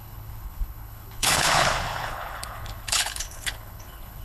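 A single rifle shot from a little Sharps rifle firing .38 Special reloads, about a second in, with a short echoing tail. A short burst of clicks follows about a second and a half later.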